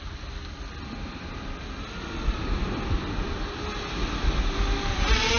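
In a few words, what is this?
drone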